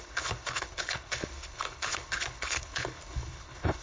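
A tarot deck shuffled by hand: a quick, irregular run of card snaps for about three seconds, thinning to a few soft taps near the end.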